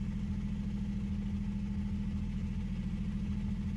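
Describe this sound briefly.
Turbocharged 3400 V6 engine of a Pontiac Fiero running steadily without being revved, with an uneven beat: a misfire, on a newly installed, still untuned Microsquirt engine computer.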